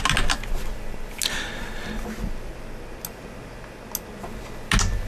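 Typing on a computer keyboard: a quick run of keystrokes at the start, a few single clicks spread through the middle, then a short cluster of clicks near the end.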